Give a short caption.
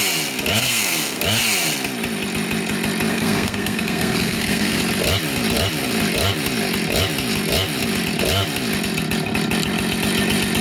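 Husqvarna two-stroke chainsaw running.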